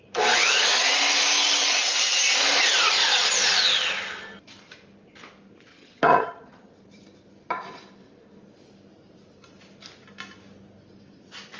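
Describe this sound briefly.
DeWalt sliding compound miter saw cutting a wooden board for the 45-degree ends of a support brace.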